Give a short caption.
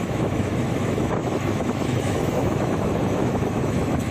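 Motorcycle riding at steady speed: wind rushing over the bike-mounted microphone together with the running engine and road noise, a steady hiss and rumble.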